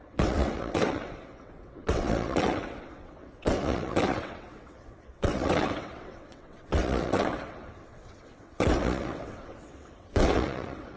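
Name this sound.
firework barrage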